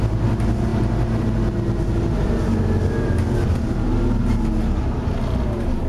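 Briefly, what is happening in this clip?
Scania OmniCity single-deck bus heard from inside the passenger saloon as it drives: a steady low diesel engine hum whose note steps up and down, with a faint whine rising and falling several times.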